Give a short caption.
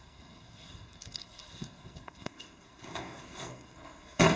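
Knife chopping raw chicken on a wooden cutting board.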